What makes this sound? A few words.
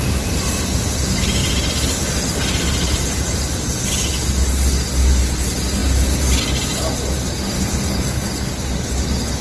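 bulbul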